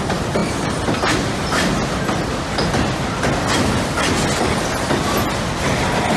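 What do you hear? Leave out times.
Empty auto rack freight cars rolling past on a steel truss trestle: a steady rumble of wheels on rail, broken by frequent irregular clacks as the wheels cross rail joints.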